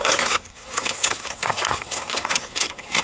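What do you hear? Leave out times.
Irregular clicks and light knocks of hands-on food preparation.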